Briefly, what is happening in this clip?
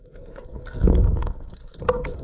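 Muffled underwater noise picked up by a submerged camera: water rumbling and gurgling in irregular swells, with scattered clicks and knocks.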